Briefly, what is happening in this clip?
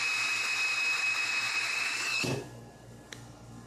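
Air rushing with a steady high whistle into the suction of a 1925 Spencer turbine central vacuum system, running with full suction.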